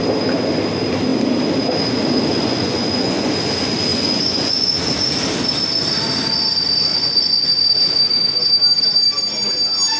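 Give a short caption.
A diesel-hauled passenger train pulling into a station platform.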